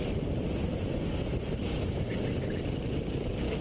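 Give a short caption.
Racing kart engine heard onboard, running at speed throughout, its pitch rising and falling as the kart slows for corners and accelerates out of them.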